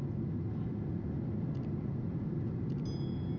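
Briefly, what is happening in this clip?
Steady in-cabin drone of a Boeing 777-300ER in flight: the low roar of its GE90-115B engines and the airflow over the fuselage, heard from a window seat over the wing.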